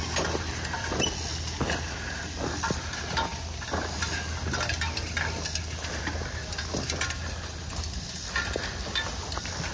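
Mule-drawn disc harrow working the beds: scattered light clicks, knocks and rattles of the discs and harness, at irregular intervals over a low steady rumble.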